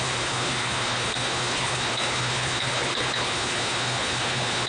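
Six faint computer mouse clicks, spaced irregularly, over a steady low hum in near silence.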